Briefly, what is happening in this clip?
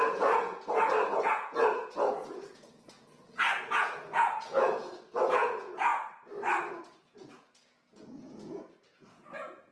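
Dogs barking rapidly and repeatedly in a scrap between a chow chow and a Rottweiler puppy. The barks come in two dense runs with a short pause between them.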